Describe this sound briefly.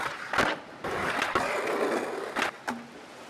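Skateboard wheels rolling on concrete with a string of sharp clacks from the board popping, hitting the ledge and landing.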